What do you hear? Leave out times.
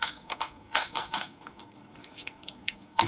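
Small hard plastic toy pieces being handled, making a string of irregular sharp clicks and taps.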